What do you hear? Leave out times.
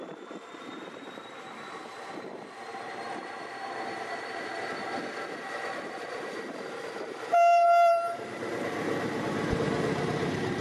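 SM42 diesel shunting locomotive pulling away under power with a passenger train.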